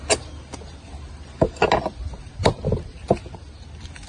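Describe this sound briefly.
Heavy cleaver chopping okra on a thick round wooden stump board.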